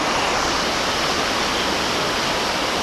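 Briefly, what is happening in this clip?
Steady rush of flowing river water, an even hiss with no distinct events.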